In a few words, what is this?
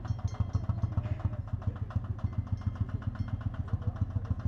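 tractor engine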